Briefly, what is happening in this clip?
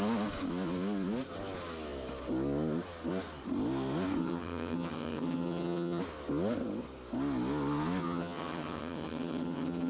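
Enduro dirt bike engine under hard riding, revving up and down continually as the throttle is worked.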